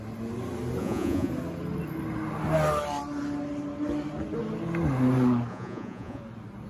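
McLaren sports car's twin-turbo V8 accelerating hard away, its pitch climbing as it revs, loudest about three and five seconds in; near five and a half seconds the pitch steps down as it shifts up and the sound fades.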